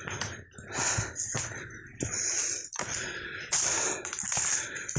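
Footsteps crunching on a dry, stony hill path, irregular, with a sharp click a little under four seconds in, picked up on a phone's built-in microphone.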